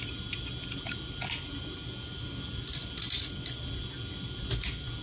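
Guitar effect pedals and patch cables being handled while fitting them onto a pedalboard: a scattering of sharp clicks and light knocks, loudest about one and a half seconds in, a little after three seconds, and near the end.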